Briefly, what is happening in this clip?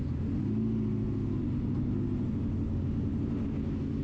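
Engine of an FJ40-based off-road buggy, heard from inside the vehicle, driving under changing throttle.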